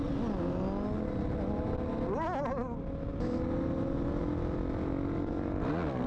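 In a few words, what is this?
motorcycle engine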